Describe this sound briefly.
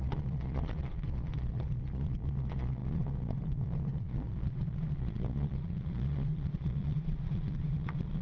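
Grob G103 Twin Astir glider on its aerotow takeoff roll across a grass airfield.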